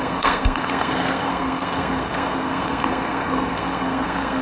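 Computer mouse clicks: one sharp click about half a second in, then a few faint clicks, over a faint steady electrical hum.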